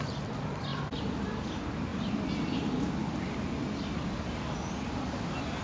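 Small birds chirping in short, repeated calls over a steady low background rumble.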